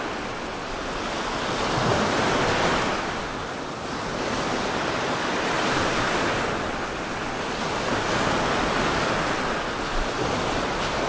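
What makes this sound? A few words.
ambient noise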